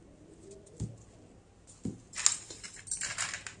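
Scissors snipping macrame cord, two sharp snips about one and two seconds in. Then plastic beads clink and rattle against each other and a dish as they are picked up.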